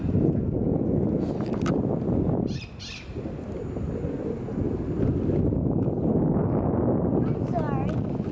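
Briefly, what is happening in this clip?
Wind rumbling on a moving camera's microphone, a steady low rumble.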